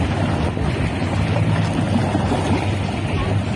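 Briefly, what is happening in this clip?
Small river waves lapping and washing on a pebble shore, a steady watery wash with a low hum underneath.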